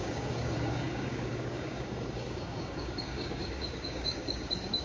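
Metra commuter train of stainless-steel bilevel cars rolling slowly past with a steady low rumble. About halfway through, a high, rapidly pulsing tone comes in, several beats a second.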